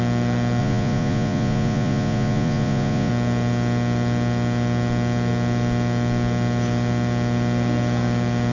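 Steady electrical hum with a stack of even overtones, unchanging throughout.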